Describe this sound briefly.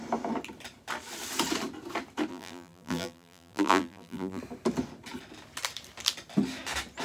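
Plastic felt-tip markers clicking and clattering as they are handled, pushed across the table and dropped into a wire-mesh pen cup. The knocks come irregularly, a few louder ones among many light taps.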